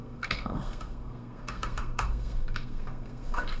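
Computer keyboard typing: irregular key clicks as code is typed.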